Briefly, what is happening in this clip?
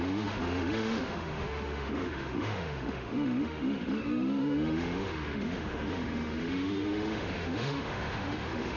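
Yamaha YZ250 two-stroke dirt bike engine heard from on the bike as it is ridden hard.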